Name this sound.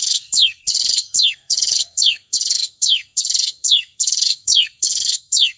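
hill prinia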